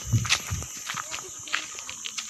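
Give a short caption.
Footsteps crunching on a dirt and gravel path strewn with dry leaves, with a steady high-pitched drone behind.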